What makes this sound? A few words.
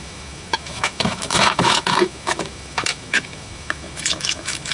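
pouring liquid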